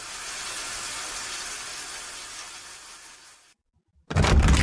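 Steady rain noise that fades in and then fades out after about three seconds. Near the end comes a loud, short clatter of knocks.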